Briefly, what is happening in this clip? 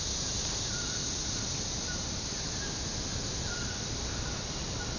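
Steady high-pitched insect drone in tropical forest.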